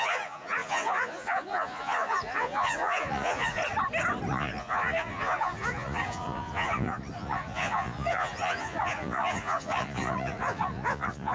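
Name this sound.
dog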